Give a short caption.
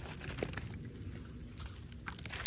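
Footsteps crunching through dry leaf litter and twigs, coming closer.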